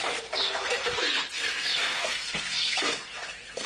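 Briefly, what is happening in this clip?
Laundry being scrubbed by hand with soap on a washboard sink.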